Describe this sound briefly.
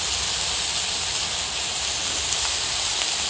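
Burger patty frying in a small pan on a Mini-Trangia spirit stove, a steady sizzle. A few light clicks come from small dishes being handled.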